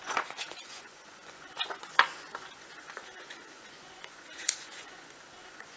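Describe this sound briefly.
Fine parchment-craft scissors snipping through perforated parchment.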